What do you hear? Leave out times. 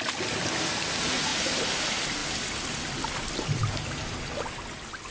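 Water from a tap running into a sink and splashing as it is thrown over the face and head.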